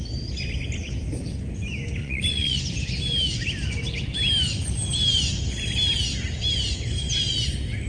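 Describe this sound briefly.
Wild birds singing: long runs of quick, repeated down-slurred chirps with a few short breaks, over a steady low rumble.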